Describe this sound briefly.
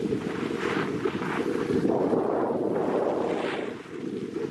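Wind rushing over a handheld camera's microphone while skiing downhill, mixed with the hiss and scrape of skis sliding over packed, groomed snow.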